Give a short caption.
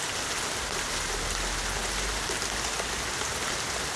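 Steady rain falling, an even hiss with a few sharp drip ticks.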